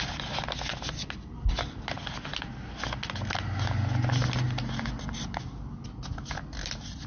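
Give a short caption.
A sheet of paper being folded and creased by hand: irregular crinkles, rustles and short rubbing strokes as the folds are pressed flat against a hard floor.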